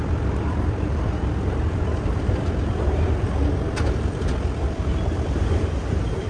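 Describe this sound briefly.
Escalator running, a steady low mechanical rumble heard while riding it.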